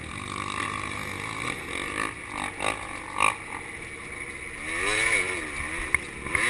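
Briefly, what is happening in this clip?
Two-stroke dirt bike engine revving up and down as the bike is ridden over a dirt trail.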